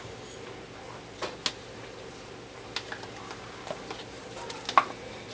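A handful of faint, sharp clicks and taps from a plastic pitcher and utensils being handled, spaced a second or so apart, the loudest about five seconds in.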